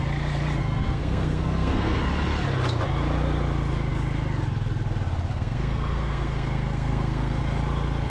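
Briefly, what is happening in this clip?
Motorcycle engine running steadily as the bike is ridden along a dirt footpath, heard from on the bike. The engine note rises and falls a little now and then.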